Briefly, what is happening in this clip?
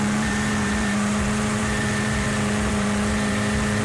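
Ford Escort and Opel Vectra engines held at steady high revs in a nose-to-nose burnout, with the hiss of tyres spinning on the pavement; a loud, unbroken drone.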